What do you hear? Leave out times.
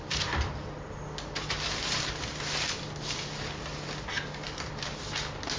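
Irregular clicks, taps and knocks of drawing tools (a compass, rulers, a pencil) being handled and set down on paper on a workbench, over a steady low hum.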